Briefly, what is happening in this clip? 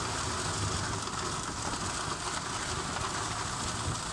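Tractor running under load with a PTO-driven Kellfri WKL180 flail mower chopping through reeds and willow brush, a loud steady noise that does not let up.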